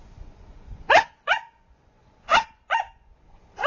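A puppy barks in short, high-pitched yaps, five in all, in quick pairs, the last one near the end. These are attention barks, demanding that its sleeping owners get up and play.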